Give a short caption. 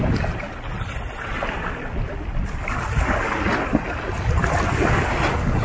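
Small lake waves lapping and splashing against a rocky shore in surges, with gusty wind rumbling on the microphone.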